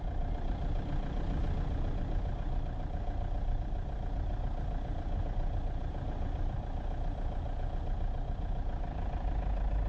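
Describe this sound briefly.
A vehicle being driven: a steady low engine and road rumble.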